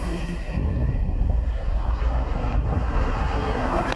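A loud, steady low rumble with a hiss over it, a sound-design drone under a horror trailer's montage.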